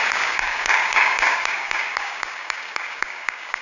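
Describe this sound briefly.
Audience applauding.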